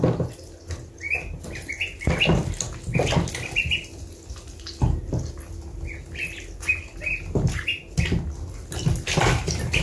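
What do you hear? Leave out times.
Week-old ducklings drinking and dabbling at a waterer and feed bowl: wet splashing and quick taps of bills in the water and feed, with runs of short high peeps now and then.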